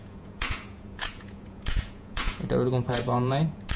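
Sharp metallic clicks from a UDL TTI manual gel-blaster pistol as its action is worked by hand, about six clicks spaced half a second or more apart.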